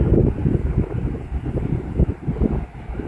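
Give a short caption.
Wind buffeting the microphone.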